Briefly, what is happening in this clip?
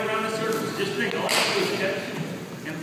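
Indistinct voices talking in a gymnasium.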